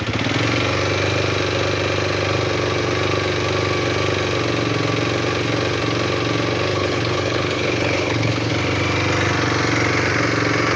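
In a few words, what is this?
motorcycle engine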